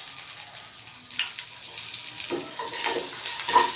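Chopped green chillies, curry leaves, mustard seeds and urad dal sizzling in oil in a non-stick kadhai, stirred with a wooden spatula. The spatula strokes scrape the pan in quick succession from about two and a half seconds in.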